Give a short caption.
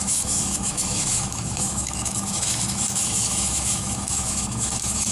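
Origami paper rustling and crinkling under the fingers as it is folded and its creases pressed, many small scratchy crackles over a faint steady hum.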